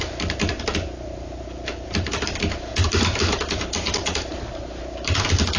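Typing on a Vortex Race 3 mechanical keyboard: quick runs of key clicks in several short bursts, with brief pauses between them, the longest about half a second in.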